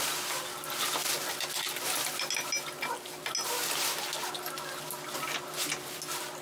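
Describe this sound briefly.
Small steel parts of a restored cast-iron pipe vise clinking and tapping as it is put back together: a steel pin pushed into the jaw and the screw handled. Scattered sharp clicks.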